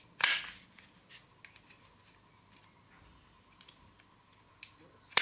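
Hand-held plastic pipe cutter snipping through thin blue plastic tubing: a sharp snap about half a second in and another about five seconds later, as each tube is cut through, with a few faint ticks of handling between.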